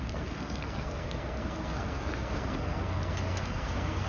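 A steady low rumble of outdoor background noise with scattered faint crackles and clicks.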